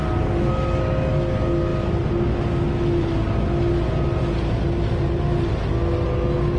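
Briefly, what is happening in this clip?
Truck-mounted Billy Goat debris loader running steadily as leaves are fed into its intake hose.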